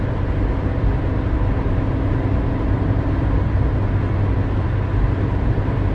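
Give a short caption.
Steady outdoor background rumble with a few faint steady hum tones underneath, unchanging throughout.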